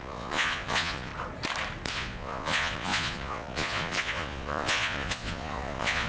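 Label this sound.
whip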